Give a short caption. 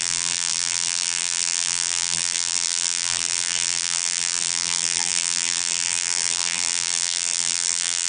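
Water hissing steadily from a hand-held hose spray nozzle onto a gum oil print in a steel sink, washing off the excess oil paint of the first layer.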